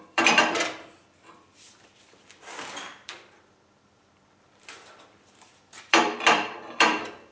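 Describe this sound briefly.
Screw-type frame puller being tightened by wrench against a chain.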